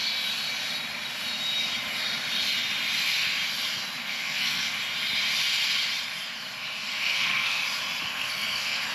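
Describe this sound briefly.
Air ambulance helicopter running on the ground during start-up.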